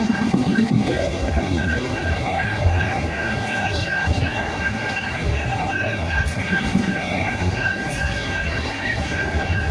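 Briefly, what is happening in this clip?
Freight train of autorack cars rolling steadily past, a continuous rumble of wheels on rail with a steady high-pitched tone running over it.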